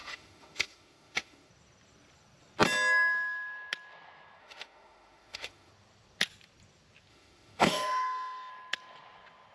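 Two single shots from a 9mm Glock 43X pistol about five seconds apart, each followed by a ringing clang that fades over a second or so. Small clicks and knocks of the pistol being handled come in between. The magazine is mud-fouled and is being tried in a torture test.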